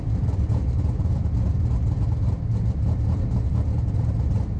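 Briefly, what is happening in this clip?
A Pro Mod 1967 Mustang drag car's V8 running at a steady speed, without revving.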